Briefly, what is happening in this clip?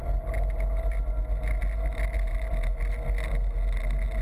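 A BMW's engine running hard, heard from inside the cabin on a race track. The revs climb and fall again and again through gear changes and corners, over a steady low rumble of road and wind noise.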